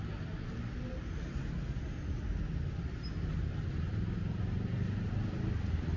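Road traffic: a motor vehicle's engine rumbling close by, growing louder through the second half.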